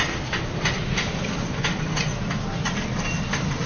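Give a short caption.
Supermarket background noise.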